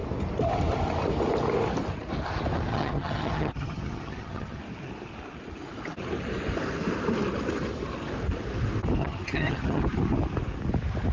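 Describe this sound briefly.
Wind buffeting the microphone over small waves lapping on a lakeshore, in gusts that swell and fade.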